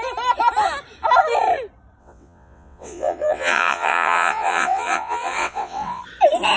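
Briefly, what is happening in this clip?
Two small children's voices.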